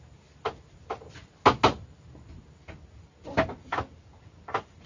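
Long bamboo poles knocking and clacking against one another and the bamboo door frame as they are set upright: about half a dozen sharp, scattered knocks with quiet between.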